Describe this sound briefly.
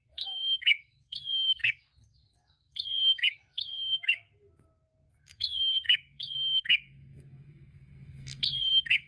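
Caged tailorbird (prenjak) calling loudly and persistently: sharp, downward-sliding notes in quick bursts of two to four, with short pauses between bursts.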